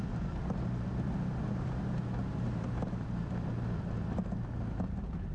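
Can-Am Outlander ATV engine running steadily while riding, with wind on the microphone.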